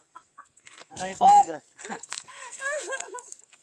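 Chickens clucking close by: a loud call about a second in, then a run of shorter clucks.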